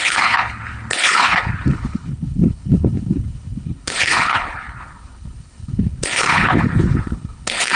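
Five rifle shots fired at a target, spaced unevenly one to three seconds apart. Each is a sharp crack with a short echoing tail.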